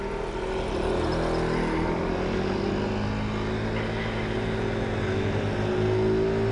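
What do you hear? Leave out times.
GY6 single-cylinder four-stroke scooter engine pulling away and riding.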